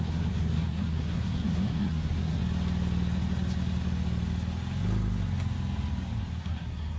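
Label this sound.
car engine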